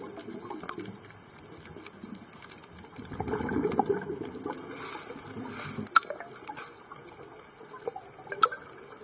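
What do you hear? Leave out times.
Underwater recording of scuba regulator exhaust.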